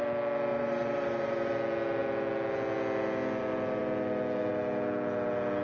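Federal Signal 2T22 dual-tone rotating outdoor warning siren sounding a steady alert tone, its pitch sagging slightly over these seconds.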